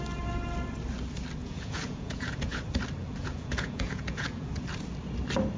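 Gloved hands mixing chopped nuts into a date-and-egg paste, then pressing and patting it flat on a plate: rustling of the gloves and mixture with soft squishes and light taps, one louder tap near the end.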